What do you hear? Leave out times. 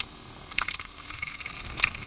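Scattered metal clinks and knocks of hand tools on the bolts as the mushroom nuts holding the passenger seat base are tightened down.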